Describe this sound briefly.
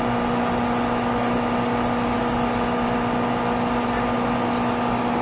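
Steady background hum and hiss with several constant tones, like a computer fan or mains hum picked up by the microphone.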